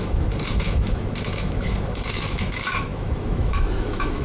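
Plastic toy pizza pieces, toy knife and toy plate clattering and scraping as they are handled, with a louder stretch of clatter from about two to three seconds in.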